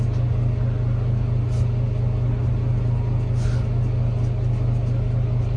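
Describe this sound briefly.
A steady low hum, with a few faint light ticks here and there.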